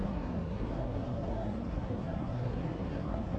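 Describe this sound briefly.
ATV engine running steadily while the machine rides along, a constant drone with one steady held tone.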